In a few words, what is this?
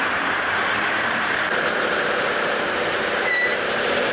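traffic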